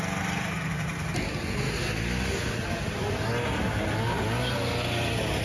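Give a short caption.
Vintage Ski-Doo snowmobiles' two-stroke engines running and revving as the sleds pull away, the engine pitch shifting up and down.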